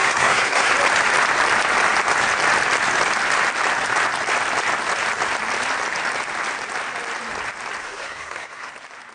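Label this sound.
applause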